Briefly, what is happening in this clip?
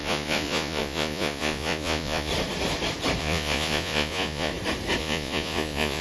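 Two steam locomotives, 3642 and 3526, double-heading a passenger train up a steep grade: a steady, rapid beat of exhaust chuffs under heavy load, with steam hiss and the carriage wheels clattering over the rails.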